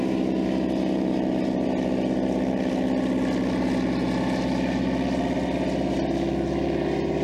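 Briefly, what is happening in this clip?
de Havilland Canada DHC-2 Beaver's single radial engine and propeller droning steadily as it flies a slow, low pass overhead.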